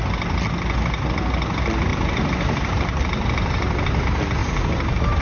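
Diesel engine of a bare Scania bus chassis, exposed at the rear, running low and steady in traffic, getting slightly louder toward the end.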